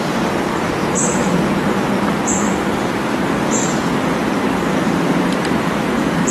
Soundscapes > Nature
A late afternoon thunderstorm recorded by my condo's deck. The audio starts off quiet with a few chirping birds, light drizzle, and thunder rumbles. Things begin to intensify at the #7:22 mark with some loud thunder. A "ground zero jump scare" thunder blast hits at the #10:07 mark. The rain starts at the #11:00 minute mark. At the #12:00 minute mark the rain intensifies and it gets very windy. Thunder is still heard but it's not as loud as that "jump scare" blast. My wind chimes can be heard at times but their sound is a bit muted from being waterlogged. The recording could have been longer but I had to stop. Wind driven rain was coming into the condo unit! Close the screen door and towel dry the affected carpet. This was recorded with my usual Zoom H6 Essential. Audio edited in AVS Audio editor.
field-recording, rain, rainstorm, thunder, thunderstorm, weather, wind